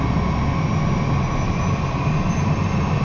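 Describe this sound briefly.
Cockpit noise of a Cessna Citation I with Williams FJ44 turbofans rolling on the runway and turning off after landing: a steady engine and airflow rumble, with a faint whine that rises slowly in pitch.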